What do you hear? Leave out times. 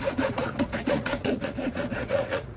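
A hacksaw blade in a handle saws through a small PVC pipe with quick back-and-forth strokes.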